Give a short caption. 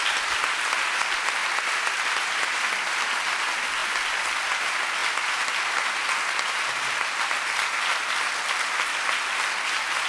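A large indoor audience applauding steadily, dense clapping that keeps an even level throughout.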